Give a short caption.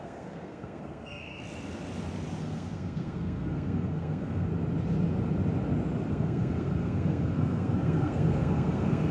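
Hamburg U-Bahn train pulling into an underground station.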